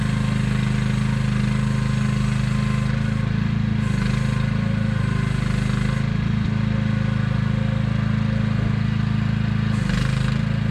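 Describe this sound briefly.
AGT QH12R mini excavator's small engine running steadily under operation, with a few brief, sharper noises over it.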